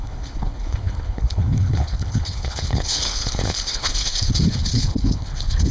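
Belgian Sheepdogs running and chasing on frozen grass: irregular low thuds of their paws, with a short rustle about three seconds in.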